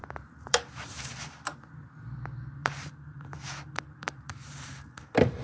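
Scattered soft clicks, taps and scrapes of handling noise as a phone is held and moved close to the floor, with a louder knock about five seconds in, over a faint low room hum.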